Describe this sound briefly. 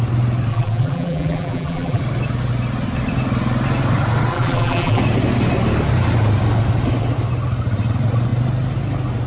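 Quad bike engines running steadily as the ATVs ride through deep muddy water, with water splashing and churning under the wheels.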